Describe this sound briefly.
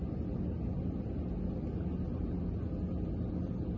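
Steady, loud cabin noise of an airliner in flight, heard from a window seat beside the engine: the jet engine running and air rushing past the fuselage.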